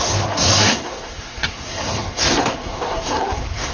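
Gloved hand brushing sawdust off the freshly sawn, flat top of a wooden post: a few short rubbing, scraping strokes on the cut wood, the sharpest about two and a half seconds in.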